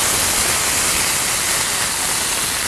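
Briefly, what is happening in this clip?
Smashed ground-beef patties sizzling steadily on a hot flat-top griddle.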